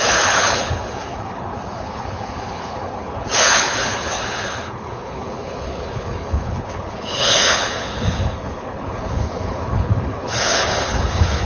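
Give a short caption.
A person blowing up a balloon by mouth.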